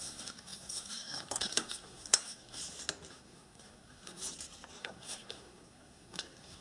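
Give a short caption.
Origami paper being folded and creased by hand: faint, irregular rustling and crinkling, with short scrapes as fingers press and slide along the folds.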